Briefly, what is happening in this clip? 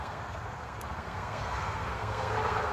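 Steady outdoor background rumble and hiss, slowly growing louder.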